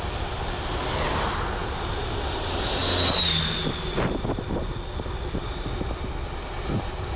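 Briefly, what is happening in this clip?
Steady rumble of wind on the microphone and tyres rolling while riding a bicycle.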